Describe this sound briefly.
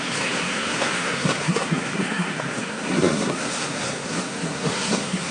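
Light rustles and small clicks from handling a small winter ice-fishing jigging rod.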